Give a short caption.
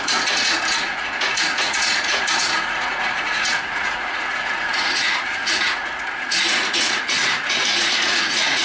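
Marbles rolling and clattering through a marble run, circling a plastic spiral funnel bowl and running along wooden tracks.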